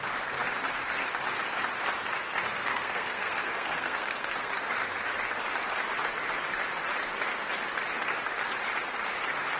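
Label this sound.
audience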